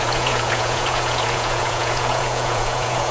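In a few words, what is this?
well pump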